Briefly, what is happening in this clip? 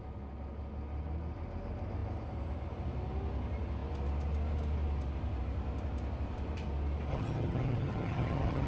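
Onboard sound of a Scania L94UB single-deck bus on the move: a deep diesel drone with a whine that rises and falls in pitch as it pulls through the ZF gearbox.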